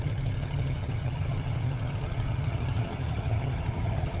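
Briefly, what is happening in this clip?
Massey Ferguson 240 tractor's three-cylinder Perkins diesel running steadily while pulling a cultivator through the soil, its low engine note growing slowly louder as the tractor comes closer.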